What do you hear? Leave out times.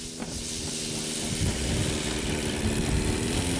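Radio-controlled model airplane engines.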